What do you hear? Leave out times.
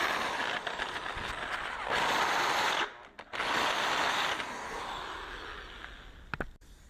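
Electric drill with a 7/8-inch bit cutting into the aluminium case of a 46RE automatic transmission.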